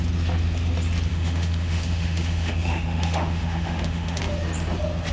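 A dog's footsteps: faint, irregular light taps and clicks over a steady low electrical hum.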